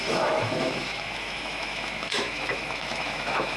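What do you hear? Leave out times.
Cream sauce simmering in an enamelled cast-iron pot, with a steady faint hiss underneath.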